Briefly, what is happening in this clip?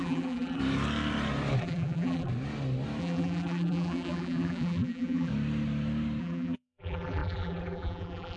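Off-road race vehicle engine revving up and down, rising and falling in pitch over and over through the gears.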